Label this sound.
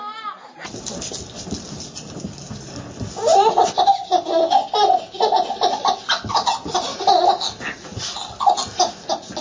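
baby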